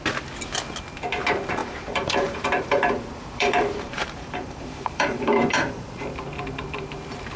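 Irregular light clicks and knocks of small metal hardware being handled on a welder's rectifier diode plate, with a few louder knocks about halfway through and again near three-quarters of the way in.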